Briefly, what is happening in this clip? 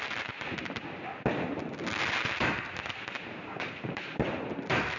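Aerial fireworks going off in quick succession: repeated sharp bangs of shells bursting overhead, with spells of crackling between them.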